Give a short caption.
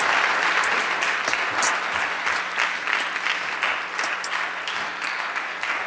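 Audience applauding in an auditorium.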